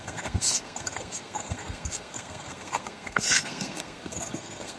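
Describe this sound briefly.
Steel 1.1 mm stub nib of a Lamy Al-Star fountain pen scratching across paper in short, quick strokes while lettering by hand.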